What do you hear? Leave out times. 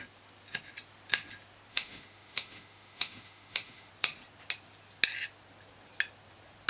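Kitchen knife chopping pepper on a ceramic plate.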